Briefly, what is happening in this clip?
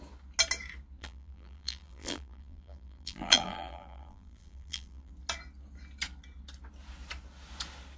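A metal spoon clinking and scraping against porcelain bowls in many short, irregular taps, with chewing in between. A steady low hum sits underneath.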